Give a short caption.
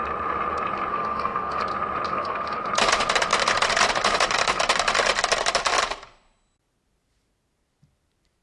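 Glass marbles rolling down a wavy wooden marble-run slope, a steady rolling noise with a faint ringing note.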